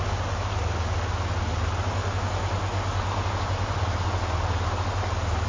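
Steady rushing of falling water from a waterfall, even and unbroken, with a low hum underneath.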